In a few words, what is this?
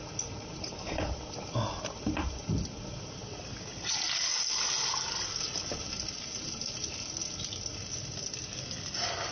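frying oil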